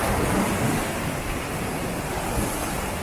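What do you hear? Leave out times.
Waves washing onto a pebble beach.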